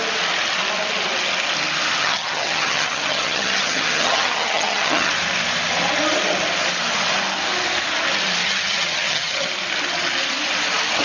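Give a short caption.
Chicken and potato curry sizzling steadily in a non-stick frying pan while being turned with a wooden spatula, with the spatula scraping and knocking against the pan.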